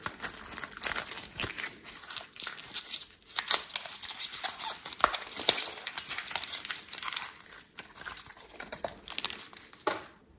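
Cellophane wrapper and paper box of Bontan Ame candy crinkling and tearing as the tear strip is pulled and the box is worked open, a dense run of crackles that stops near the end.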